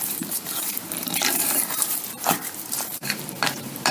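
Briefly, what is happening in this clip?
Metal spoon stirring thick semolina-and-yogurt batter in a ceramic dish: wet scraping with frequent sharp clinks of the spoon against the dish.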